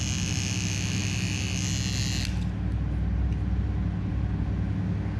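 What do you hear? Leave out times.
Cordless dog clipper running steadily while shaving matted fur from a paw.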